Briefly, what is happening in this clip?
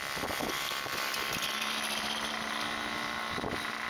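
Small two-stroke moped engines buzzing as several mopeds ride past one after another.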